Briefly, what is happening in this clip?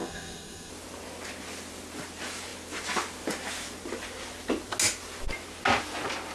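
A few sharp, separate clicks over a quiet kitchen background.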